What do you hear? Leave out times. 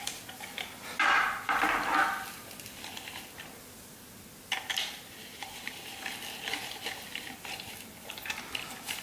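Irregular plastic clicks, knocks and light rattling of a 3D-printed toy planetary concrete mixer being handled, its drum tilted and its crank turning the plastic gears.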